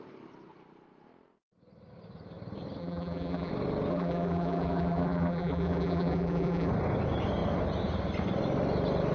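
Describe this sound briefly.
Onboard sound of a go-kart's engine running hard.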